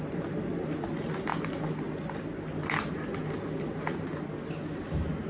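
A person chewing a crunchy sweet snack with the mouth closed, with a few sharp crunches about a second in and a louder one midway, over a steady low background hum.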